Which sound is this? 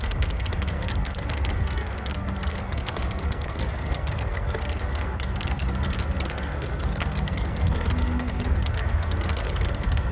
Sound effects > Natural elements and explosions
Static Snow
Recording of melting snow dripping off the roof of Neilson Library at Smith College in Northampton, MA. The melted snow was hitting a layer of snow on the ground, creating the static/popping noise. Recording taken with an iPhone.
winter, pop, crackle, static